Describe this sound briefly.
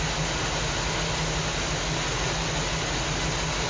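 1969 Chevrolet C10's 350 small-block V8 starting warm and settling into a steady idle.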